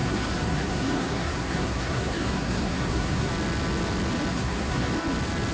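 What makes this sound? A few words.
model airplane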